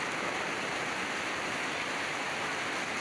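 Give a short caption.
Heavy rain falling steadily onto paving and plants, a dense, even hiss of water.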